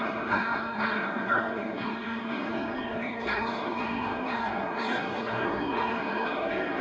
Dendermonde, België - Dendermonde carillon
From far, the Dendermonde carillon ringing the hour, and walking near me, a small dog really doesn't understand what I do !
Dendermonde, Belgium, 23 February 2019, 16:00